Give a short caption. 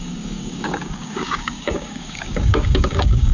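Lake water sloshing and splashing as a long-handled net is worked through the water among floating water lilies beside a bamboo raft.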